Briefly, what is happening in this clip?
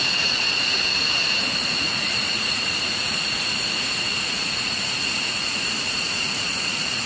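F-15E Strike Eagle's twin turbofan engines running at ground idle.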